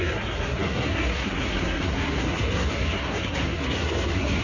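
Loud, steady rumbling noise, heaviest in the low end and unchanging throughout.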